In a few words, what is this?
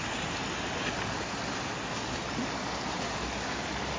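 river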